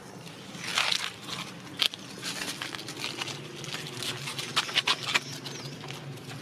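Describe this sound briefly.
Irregular soft rustling and crackling of dry leaf litter as monkeys shift on the ground close by, with a few sharp clicks.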